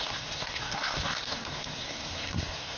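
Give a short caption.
Hands moving through shallow muddy water among grass, making small irregular splashes and sloshes.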